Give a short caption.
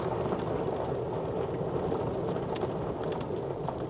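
Electric golf cart driving over a gravel and dirt yard.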